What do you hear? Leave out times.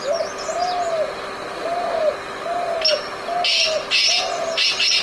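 Spotted dove cooing: a series of about six soft, evenly spaced low coos.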